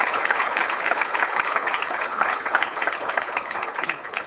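Audience applauding, with many hands clapping densely. It thins out near the end to a few last claps.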